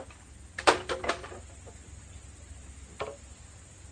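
Sharp knocks or chops, five in all: one at the start, a quick run of three about a second in (the loudest), and a last one a couple of seconds later, each with a short ring.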